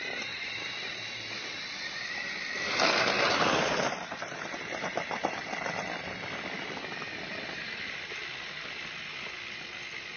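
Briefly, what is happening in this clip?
Small electric motor of a battery-powered toy train whirring steadily.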